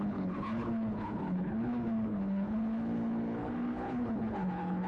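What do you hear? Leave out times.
Rally Renault Clio engine running hard, heard from inside the cabin.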